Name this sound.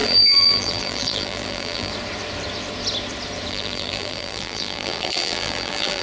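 train wheels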